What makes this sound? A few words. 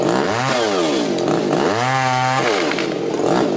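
chainsaw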